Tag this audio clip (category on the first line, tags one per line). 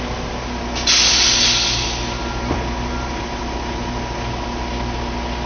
Sound effects > Vehicles
site
cement
concrete
hiss
construction
vehicle
cement-mixer
air
construction-site
air-brake